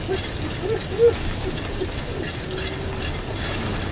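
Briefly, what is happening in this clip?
Steady, crackly hiss of a portable propane heater burning.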